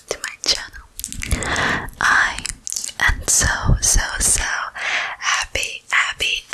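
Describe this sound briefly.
Close-miked ASMR mouth sounds: a dense stream of quick wet clicks and smacks.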